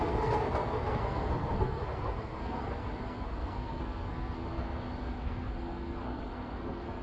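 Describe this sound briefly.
A train passing close by on the rails.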